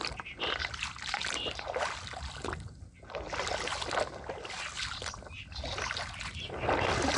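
Shallow river water sloshing and trickling over rounded stones, in uneven surges that swell and fade every second or so, loudest near the end.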